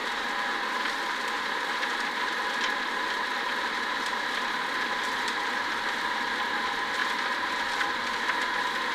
Dubingiai, Lithuania, lake Asveja underwater
hydrophone recording of lake/river Asveja. there's construction works of new bridge, so probably we hear some pump or something...
23 May 2020, 17:25